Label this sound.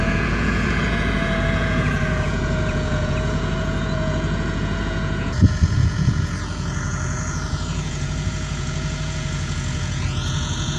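tractor engine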